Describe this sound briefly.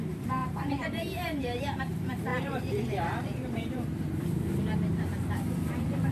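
Indistinct voices talking over a steady low engine hum from a motor vehicle running nearby.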